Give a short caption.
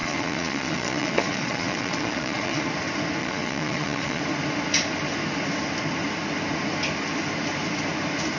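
Kitchen range hood exhaust fan running with a steady hum, with a few short knocks of utensils or cookware.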